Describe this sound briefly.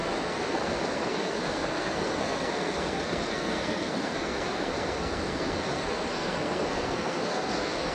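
Steady rushing of a river's flowing current in the main channel.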